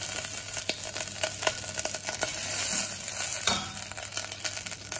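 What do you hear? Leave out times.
Clarified butter sizzling as it heats in a stainless steel saucepan, with many small pops, while a spatula stirs it in the pan.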